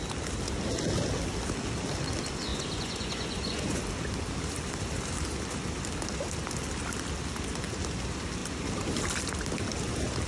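Steady rain pattering on wet leaves, grass and water, with scattered drops ticking close by.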